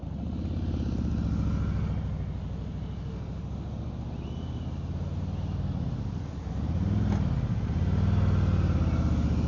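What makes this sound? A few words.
vehicle engine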